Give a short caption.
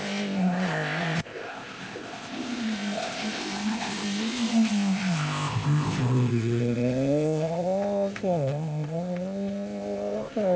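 Citroën Saxo rally car engines pulling hard and dropping back, over and over, as the cars brake, change gear and accelerate through the bends.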